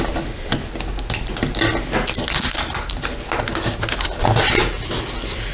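Clear packing tape peeling and a corrugated cardboard box's flaps being pried open by hand: a run of small crackles and clicks, with a longer, louder rasp about four seconds in.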